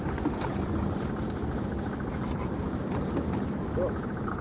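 A boat engine idling steadily, a low even rumble, with a couple of faint clicks about half a second in.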